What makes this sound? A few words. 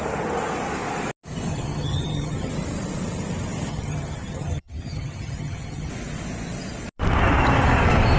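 siren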